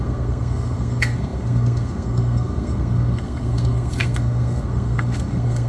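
A low steady hum that comes on right at the start and swells and fades slightly under twice a second. Over it come a few light clicks and rustles of hands placing cheese on an egg roll wrapper lying on its plastic packaging.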